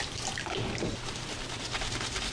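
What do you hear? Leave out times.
Water splashing and dripping in a plastic tub as soapy wet cat fur is lathered and squeezed by hand, with irregular small splashes.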